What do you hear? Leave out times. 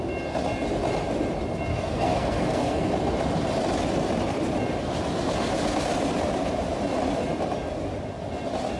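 Freight train cars rolling steadily past, wheels clicking over the rail joints, with faint high-pitched whines coming and going above the rumble.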